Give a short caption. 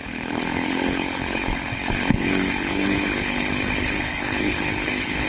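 Dirt bike engine heard from the rider's position while riding a trail.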